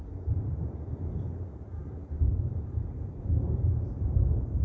Soundscapes > Nature
Thunderstorm From Indoors
thunderstorm, from indoors, near a window.